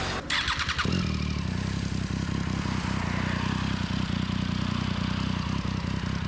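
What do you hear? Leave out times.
Triumph Street Triple's inline three-cylinder engine through a Two Brothers aftermarket exhaust.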